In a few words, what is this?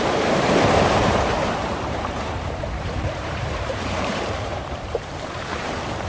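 sea waves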